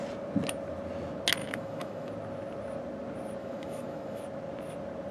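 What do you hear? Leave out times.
Small metal-on-metal handling.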